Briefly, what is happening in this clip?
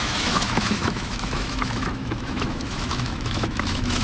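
Plastic wrapping rustling and crinkling with light knocks of hard plastic as a wet/dry vacuum cleaner's tank is unwrapped and lifted out of its box.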